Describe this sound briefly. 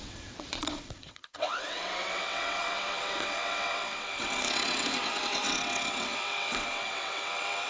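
Electric hand mixer beating whipping cream toward stiff peaks.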